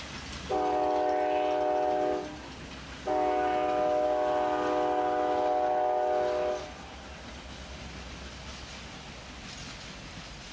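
Diesel locomotive air horn: the tail of one blast, then a shorter blast and a long one of about three and a half seconds, the closing pattern of a grade-crossing signal. After the horn stops, just past the middle, passenger cars rumble steadily past on the rails.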